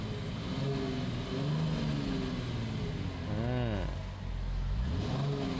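Mercedes-AMG GT 53's 3.0-litre inline-six engine and exhaust revved at standstill, in several rising-and-falling blips, the biggest about three and a half seconds in.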